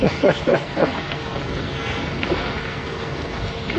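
Open-water ambience on a small fishing boat: light wind and water noise with a faint steady hum. A few short voice sounds come in the first second, while a hooked fish is being played on the rod.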